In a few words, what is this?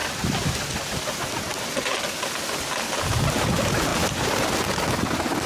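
pigeon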